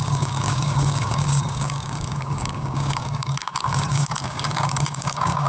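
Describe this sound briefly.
A road bike rolling downhill, heard through its handlebar-mounted camera.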